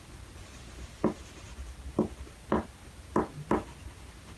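Graphite stick striking and stroking drawing paper: six short, sharp taps at irregular intervals as dark marks are put down.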